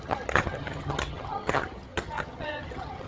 Broadwalk at Czerwionka-Leszczyny, Polska - (59) BI Kids playing with snow
Binaural recording of kids playing with snow on their way to church.
Sony PCM-D100, Soundman OKM